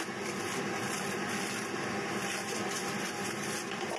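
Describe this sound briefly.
Aluminium foil crinkling and rustling as a foil packet of ribs is unwrapped by hand.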